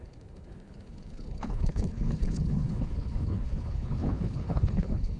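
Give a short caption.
Mountain bike descending a dirt forest trail: wind buffeting the microphone over a low rumble of tyres on dirt, with sharp rattles and knocks from the bike over rough ground.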